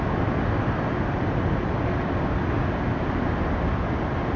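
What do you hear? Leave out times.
Steady jet engine noise from aircraft on the airport, with a faint steady whine over it.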